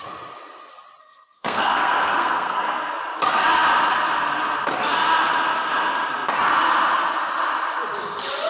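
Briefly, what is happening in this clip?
Badminton rackets striking the shuttlecock back and forth in a doubles rally.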